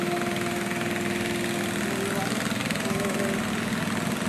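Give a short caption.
Small long-tail boat engines running steadily.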